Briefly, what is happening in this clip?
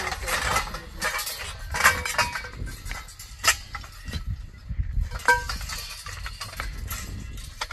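Metal tent-frame poles clinking and knocking as they are handled and fitted together, a string of short sharp clatters, over a low wind rumble on the microphone.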